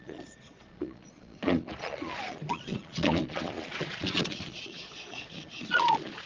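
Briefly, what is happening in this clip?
Irregular splashing and sharp knocks around a small fishing boat as a large pike is handled at the boatside, with a few short squeaky chirps among them.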